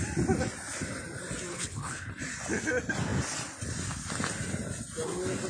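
Several people trudging through deep snow: an irregular crunching and swishing of steps sinking into the snow.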